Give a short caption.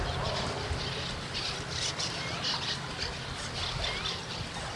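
Birds chirping: many short, high chirps, some sliding up in pitch, over a steady low rumble.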